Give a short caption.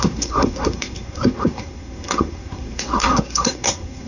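Electric sparks snapping and crackling as the fan's two bare power wires are touched together and shorted, arcing in irregular runs of sharp clicks with a faint buzz behind some of them.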